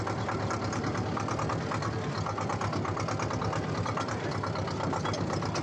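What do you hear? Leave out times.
T-25 tractor's two-cylinder air-cooled diesel engine running steadily as the tractor drives along a rough track, heard close up from the driver's seat, with an even, rapid beat of its firing strokes.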